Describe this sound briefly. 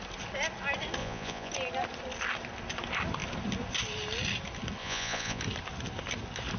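Flip-flops slapping and feet stepping on asphalt in an irregular run of clicks, with a few short high vocal sounds from a small child.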